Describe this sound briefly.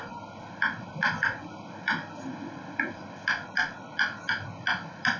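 Chalk clicking and tapping against a blackboard while words are written.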